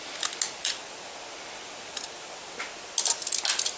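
Light plastic clicks and taps from a Gunpla model kit's parts being handled: three clicks about half a second in, then a quicker cluster near the end.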